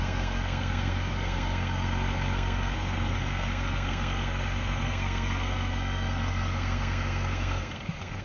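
Diesel engine of a wheeled hydraulic crane running steadily at low revs, a low even drone; the drone drops away suddenly near the end.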